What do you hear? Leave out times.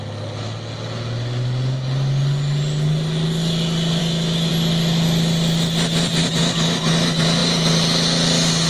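Diesel pro stock pulling tractor running flat out under load on a pull.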